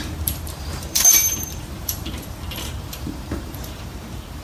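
Small metal parts and tools being handled at a motorcycle's shock mount: a click at the start, then one sharp metallic clink about a second in that rings briefly and is the loudest sound, followed by light scattered ticks.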